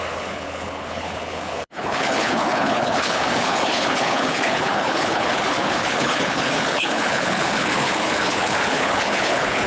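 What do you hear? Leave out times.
Road traffic climbing a steep gravel grade: vehicle engines under load and tyres on loose gravel, heard as a steady noise.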